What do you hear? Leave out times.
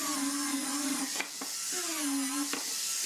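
Small angle grinder fitted with a sanding disc, running at high speed and sanding wooden boards. Its whine dips and recovers in pitch again and again as the disc is pressed into the wood, over a steady gritty hiss of abrasion.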